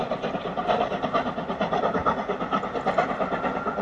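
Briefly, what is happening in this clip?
FS 740 steam locomotive approaching under steam, its exhaust chuffing in a dense, uneven beat, growing louder as it draws nearer.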